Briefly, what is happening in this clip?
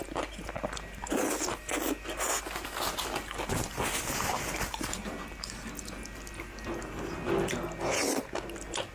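Close-miked eating sounds: noodles in chili sauce being slurped and chewed with the mouth open and wet.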